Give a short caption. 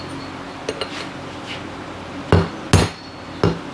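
Hammer tapping a wheel bearing into a motorcycle front wheel hub.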